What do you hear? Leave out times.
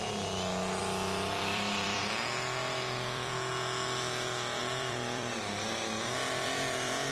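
John Deere light limited super stock pulling tractor's turbocharged diesel engine running at full throttle under load of the sled.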